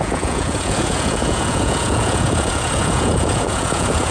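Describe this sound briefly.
Motorcycle ride through city traffic heard from on the bike: steady engine and road noise with a heavy low rumble.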